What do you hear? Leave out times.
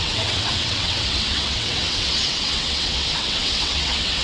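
Steady outdoor ambience: a continuous high-pitched animal chorus over a low rumble.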